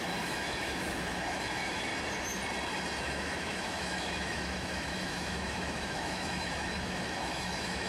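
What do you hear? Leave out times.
Freight train of steel tank cars rolling past at steady speed: continuous steel wheel-on-rail noise with several steady high ringing tones over it.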